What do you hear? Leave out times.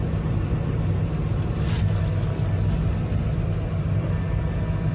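Tractor engine running steadily, heard from inside the cab, while the hydraulics slowly raise the folding roller wings.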